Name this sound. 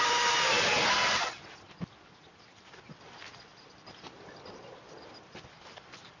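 power drill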